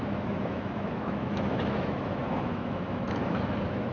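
Steady room noise of a large hall: an even hiss and low hum with no voices, broken by a few faint clicks about one and a half seconds in and again past three seconds.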